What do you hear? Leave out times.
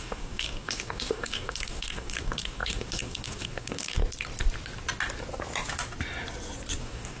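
Close-miked wet mouth sounds: lip smacks and clicks from glossed lips.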